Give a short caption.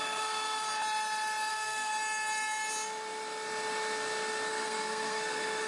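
Router mounted in a router table running with a steady whine while its bit trims the edge of a chipboard strip fed along the fence.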